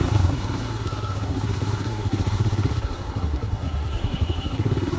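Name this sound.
motorcycle engine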